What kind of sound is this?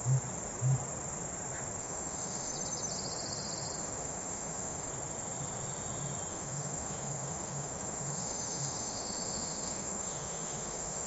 Soundscapes > Nature
AMBForst Grouse Calls, Cicadas ShaneVincent PCT25 20250715
Loud cicadas, and a healthy dosage of the low swooping male grouse call commonly found (and commonly hiker-confusing) in the Southern Sierras. This recording, along with the others in this pack, were taken during a 50-day backpacking trip along a 1000 mile section of the Pacific Crest Trail during the summer of 2025. Microphone: AKG 214 Microphone Configuration: Stereo AB Recording Device: Zoom F3 Field Recorder
birds, cicadas, field-recording, grouse